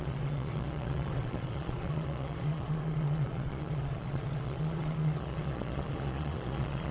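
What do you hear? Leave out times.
Small motorcycle's engine running as it is ridden at about 30 to 40 km/h, with wind noise on the microphone.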